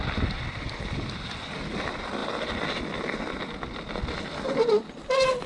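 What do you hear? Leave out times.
Wind rushing over the microphone with tyre rumble from an e-mountain bike rolling on a slushy gravel road.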